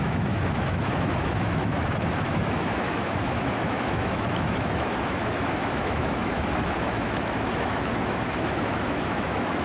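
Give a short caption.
Steady rush of water, an even hiss with no pitch.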